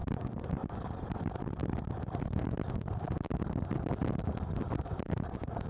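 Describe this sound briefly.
Sped-up recording from a sled on a snow trail: runner, trail and wind noise squeezed into a dense, rapidly flickering rush.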